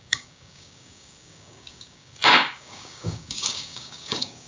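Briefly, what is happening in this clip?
Fine fly-tying scissors and tools handled at the vise.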